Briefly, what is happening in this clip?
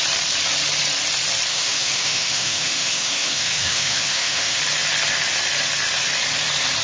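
Raw bone-in chicken pieces sizzling loudly in hot oil with fried chopped garlic, stirred around the pan with a spatula.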